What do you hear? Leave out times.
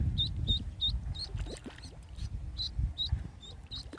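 A duckling peeping.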